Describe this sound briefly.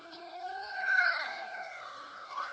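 Two domestic cats caterwauling at each other in a fight standoff: long, drawn-out yowls that waver up and down in pitch, at times two voices overlapping, with short pauses between calls. It is the threat call of cats squaring off before or during a fight.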